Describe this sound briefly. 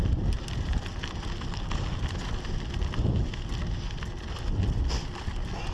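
A Scott Scale 960 hardtail mountain bike rolling fast over a loose, gravelly dirt trail, with tyre crunch and scattered clicks and rattles from the bike. Wind buffets the camera's microphone, giving a heavy, uneven rumble.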